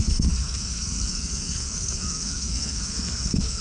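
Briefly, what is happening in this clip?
Steady high-pitched chorus of insects, with a cat's faint wet licking at a lickable-treat pouch and a few dull bumps.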